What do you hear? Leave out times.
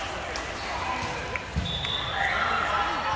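Busy gymnasium during volleyball play: many voices chattering and calling across a large echoing hall, with balls thudding on the floor.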